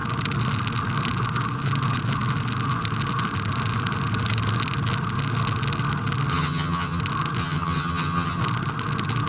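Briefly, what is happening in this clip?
Steady rolling noise of a bicycle ridden over packed snow, picked up by a camera mounted on the bike, with a few small knocks from the mount along the way.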